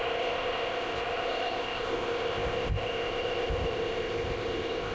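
A 550-ton mobile crane's engine running steadily during the lift. It gives a hum of several held tones that shift slightly in pitch a couple of times, with low wind rumble on the microphone.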